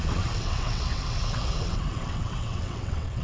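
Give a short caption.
Motorboat engine running steadily under way at trolling speed, with a constant rushing hiss of water and air over the low rumble.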